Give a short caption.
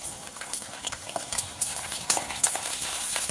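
Garlic cloves frying in hot sesame oil in a kadai.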